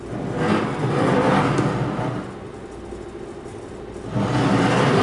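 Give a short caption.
Wooden parts of a handmade box scraping as they slide against each other, in two long strokes.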